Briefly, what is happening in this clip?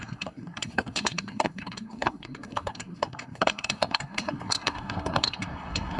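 Irregular clicks, taps and clinks of metal hardware and hand tools being handled while assembling a masonry saw.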